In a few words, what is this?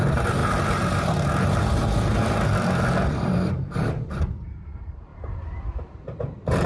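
power drill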